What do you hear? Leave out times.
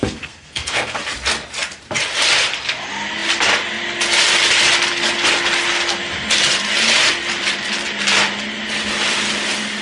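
Packing paper crinkling and rustling as it is pulled out of a cardboard box and crumpled.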